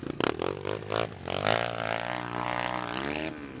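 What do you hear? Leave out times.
Dirt bike engines idling and revving, the pitch sweeping up and down again and again, with scattered knocks and clatter.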